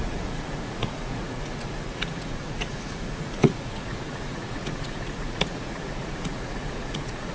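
Blue jay pecking at seed on a wooden bird table: irregular sharp taps, one a little stronger just before the middle.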